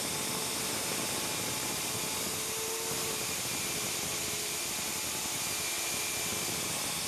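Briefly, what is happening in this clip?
Electric core drill with a 4-inch concrete hole-saw bit running steadily under load, the motor's whine mixed with the bit grinding through the concrete.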